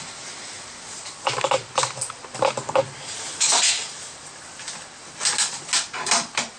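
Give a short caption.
Irregular sharp clicks and taps of a Samsung R710 laptop's plastic case as it is pried and worked apart by hand.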